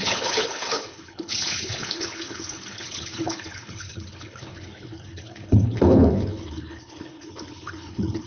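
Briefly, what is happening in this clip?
Tap water running and splashing into a sink basin as canister filter parts are rinsed, with about five loud thumps from the plastic filter parts being handled in the basin.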